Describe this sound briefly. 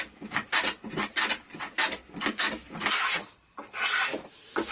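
Hand plane taking shavings off a small board held in a bench vise.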